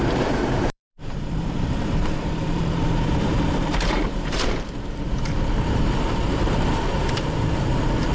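Steady road noise inside a moving car's cabin: tyre and engine rumble, broken off for a moment by a silent edit cut about half a second in. Near the middle come two short knocks about half a second apart.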